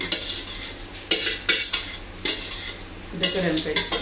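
Veg fried rice being stirred and scraped in a pan with a spatula: repeated short metal-on-pan scrapes and clanks.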